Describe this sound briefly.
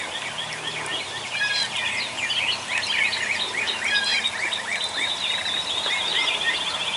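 Wild turkey gobbler gobbling, with other birds calling and trilling throughout.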